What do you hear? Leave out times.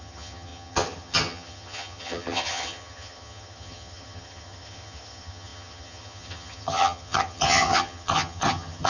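Chopped onions softening in butter in a nonstick frying pan: a steady sizzle under the scrape of a metal spoon stirring them.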